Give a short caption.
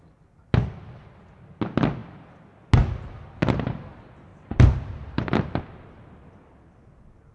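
Aerial firework shells bursting: about a dozen sharp bangs at irregular intervals, some in quick pairs, each trailing off in a long echo.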